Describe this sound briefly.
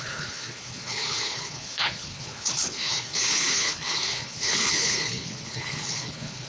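A man drinking from a plastic juice bottle, heard faintly: a few soft clicks of swallowing.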